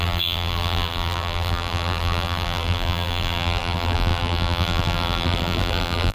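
Motorcycle engine and wind rumble from a bike riding in town traffic, steady and low, cutting off abruptly about six seconds in.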